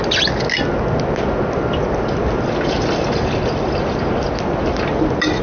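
A metal cook pot being set up on a canister camp stove: a few short, sharp clinks and clicks, the loudest two close together near the end, over a steady background hiss.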